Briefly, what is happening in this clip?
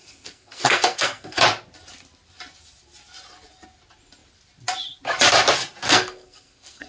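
Metal track-saw guide rails being handled and slid against each other on a table: four short bouts of metal clatter and scraping with quiet gaps between.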